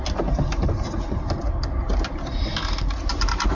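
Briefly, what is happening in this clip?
Small plastic clicks and rattles of wiring plugs and cables being handled and pushed into the back of a car stereo head unit.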